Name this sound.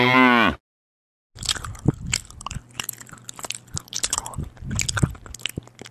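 cow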